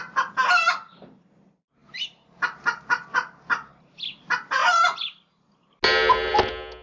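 Fowl-like clucking calls: a few short calls, then a quick run of clucks, then one longer held call about six seconds in.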